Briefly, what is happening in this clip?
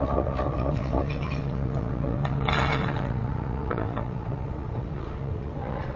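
Scattered clinks and clatter of snail shells and cookware being handled.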